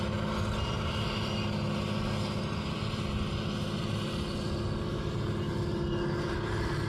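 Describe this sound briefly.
John Deere 7820 tractor's six-cylinder diesel engine running steadily under load as it pulls an air seeder and cultivator through the soil.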